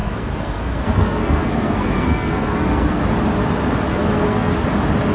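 Steady low vehicle rumble with a faint steady hum, slowly growing louder.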